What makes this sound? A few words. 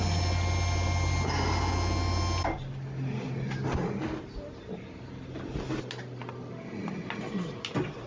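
patient lift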